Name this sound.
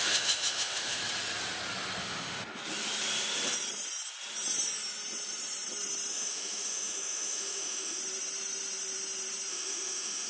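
power tool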